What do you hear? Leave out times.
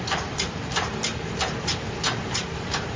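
Hydraulic shop press being pumped by hand.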